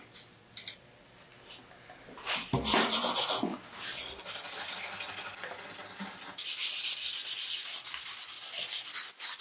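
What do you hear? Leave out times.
Rubbing and scrubbing on metal parts, with a few clicks, in short rough stretches.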